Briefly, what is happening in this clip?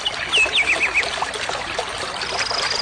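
Water trickling and babbling steadily like a small stream.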